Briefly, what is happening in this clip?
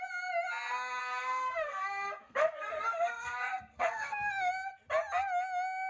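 A husky howling.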